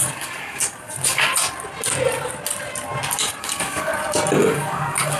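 Eating at the table: chewing, and fingers working rice and curry on plastic plates, with scattered small clicks and taps.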